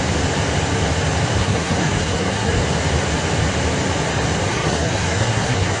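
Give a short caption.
Steady roar of an Airbus A320's engines heard from inside the cabin, even and unbroken.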